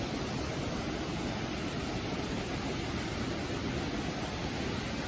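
Rain-swollen stream rushing over rocks in a small cascade, a steady, even noise of running water.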